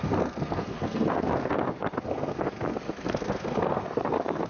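Wind buffeting the camera microphone, an irregular, gusty rumble.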